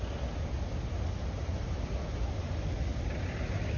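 Mountain river in flash flood, a muddy torrent rushing past in one steady, loud wash of noise over a deep rumble.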